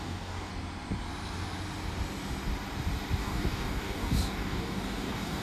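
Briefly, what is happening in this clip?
British Rail Class 150 Sprinter diesel multiple unit pulling away under power, its diesel engines running with a steady low hum.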